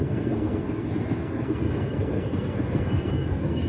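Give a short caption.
Pacific National NR-class diesel-electric locomotive (NR49) passing close with its engine droning. Container wagons follow, rolling past with a steady wheel rumble and clatter, while the level-crossing bell dings at an even pace.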